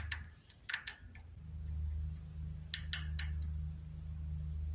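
Micrometer ratchet thimble clicking as the spindle is run down onto a turned steel bar: three short bursts of a few quick clicks each. A steady low hum runs underneath.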